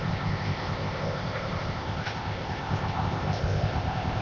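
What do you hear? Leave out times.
Fire engine's diesel engine running as it pulls out of the station bay and drives past, growing louder as it approaches.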